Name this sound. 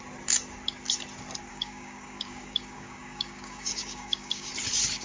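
paper rustling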